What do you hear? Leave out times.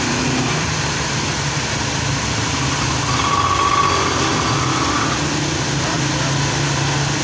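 Steady din of road traffic.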